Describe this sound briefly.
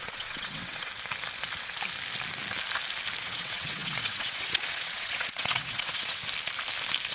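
Burbot fillets and onion frying in hot oil in a pan over a campfire.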